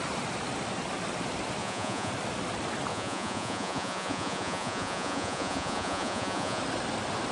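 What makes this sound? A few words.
stream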